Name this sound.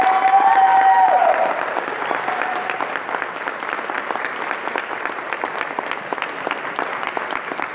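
applause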